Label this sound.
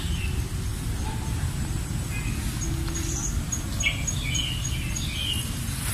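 animal chirps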